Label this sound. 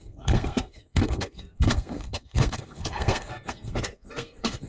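tamping bar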